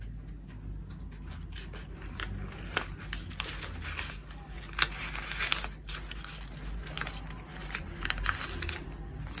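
Folded origami paper units rustling and crinkling as they are handled and pushed together into a modular kusudama, with scattered short crackles.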